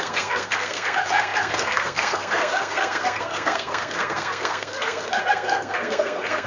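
Audience and panel laughing and applauding, with dense clapping and laughter throughout.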